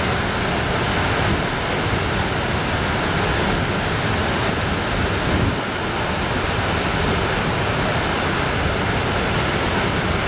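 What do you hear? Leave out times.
Steady roar of floodwater released through the Pensacola Dam's open spillway gates: churning whitewater rushing down the Neosho River channel.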